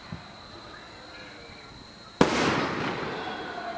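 Fireworks display: a faint thump near the start, then a firework shell bursting with a sharp, loud bang about two and a half seconds in, its boom fading slowly.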